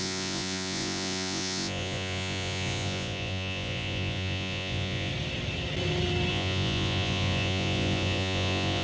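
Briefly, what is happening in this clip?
Woodworking power tools running: a handheld electric sander working a cherry plywood cabinet side, over a steady motor hum from shop machinery. The machine sound changes abruptly several times.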